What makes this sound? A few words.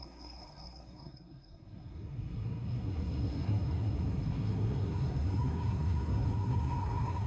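train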